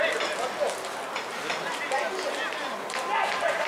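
Voices calling and shouting on a football pitch, heard from a distance, with a few short sharp knocks among them.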